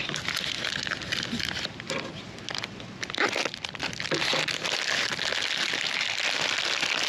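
Crinkly plastic and foil MRE packaging rustling as a pouch is torn and pulled open by hand. It is sparse at first, has a sharp tearing sound about three seconds in, and turns to dense, continuous crinkling in the second half.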